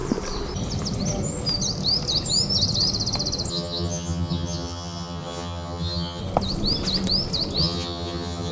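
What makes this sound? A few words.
songbird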